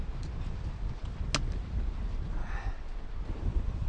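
Strong wind buffeting the microphone, a continuous low rumble, with one sharp click about one and a half seconds in.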